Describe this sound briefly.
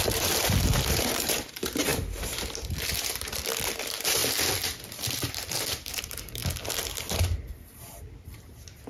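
Cardboard shipping box being torn and opened.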